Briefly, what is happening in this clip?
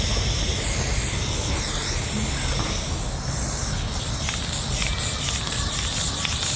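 Aerosol spray paint can spraying in long hisses, broken by several short pauses, over a low steady rumble.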